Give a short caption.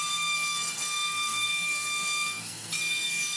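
Paint spray gun spraying: a steady air hiss with a high, even whistle.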